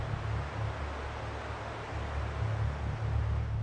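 Beach ambience: a steady rush of wind and sea surf, with a fluctuating low rumble of wind buffeting the microphone.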